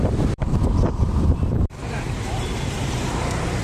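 Wind buffeting the microphone and a scooter's engine running while riding on a moving scooter through traffic. After a cut about two seconds in, a steadier, quieter street-traffic noise follows.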